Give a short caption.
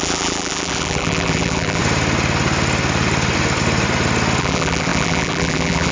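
Woodland Mills portable bandsaw sawmill running, its engine driving the band blade through a pine log.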